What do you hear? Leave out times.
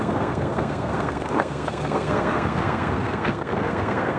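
Wind buffeting the microphone of a moving vehicle: a steady loud rush, with a low engine and road hum underneath.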